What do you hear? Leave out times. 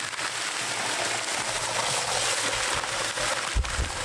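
Dry bagged concrete mix pouring out of a torn paper bag into a cement mixer drum: a steady rushing hiss of sand and gravel sliding into the drum.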